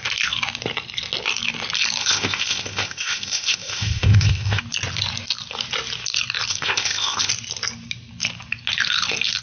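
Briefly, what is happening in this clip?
Crunching bites and chewing of crispy, honey-glazed fried chicken (Kyochon Honey Combo wings and drumsticks), a steady run of irregular crackly crunches.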